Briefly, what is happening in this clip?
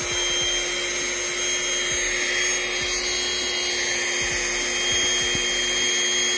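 Small handheld electric air inflator running steadily with a constant whirring hum and hiss, pumping air through the valve into an air bed.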